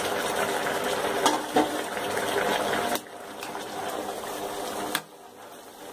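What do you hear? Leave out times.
Biryani rice boiling hard in its water in an open metal pot, a steady bubbling hiss, with a few knocks of a ladle against the pot.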